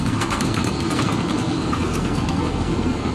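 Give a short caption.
Ride-on miniature train running along its track.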